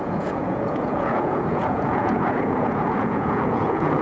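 General Dynamics F-16A Fighting Falcon's single jet engine in flight, passing low: a steady, dense rushing noise that grows slightly louder about a second in.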